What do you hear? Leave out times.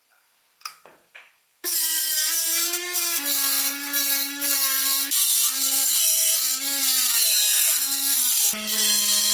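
Small table-mounted electric saw cutting a PVC pipe: a loud motor whine with a rasping cut.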